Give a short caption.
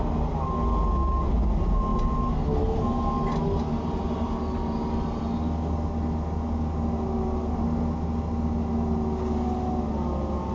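Komatsu PC160 excavator's diesel engine running steadily under load, with its hydraulics working the boom and bucket as it digs weeds and silt out of a ditch, heard from inside the cab.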